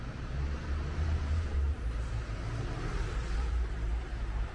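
Diesel coach driving past close by: a steady low engine rumble, with engine and tyre noise swelling about three seconds in as it passes.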